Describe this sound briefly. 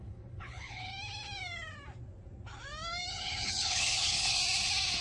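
Domestic cat giving two drawn-out meows.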